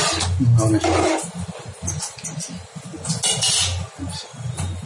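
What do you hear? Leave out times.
Steel ladle stirring a thick curry in a metal pot, scraping and knocking against the pot's side with several sharp clinks.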